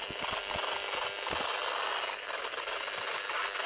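EMFields Acousticom 2 RF detector's speaker giving a steady noisy buzz, with several clicks in the first second and a sharper one about one and a half seconds in. The sound is the meter's audio rendering of the radio-frequency signals it is picking up, which the owner takes for a directed-energy beam.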